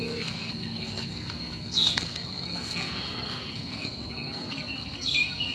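Outdoor nature sound at the water's edge: a steady high insect trill underneath, with bird calls on top. A sweeping, falling call comes about two seconds in and again near the end, and short chirps are scattered between them.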